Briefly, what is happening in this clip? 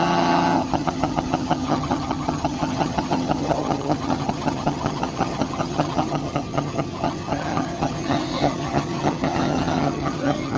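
Zeda PK80 66cc two-stroke motorized-bicycle engine running under load.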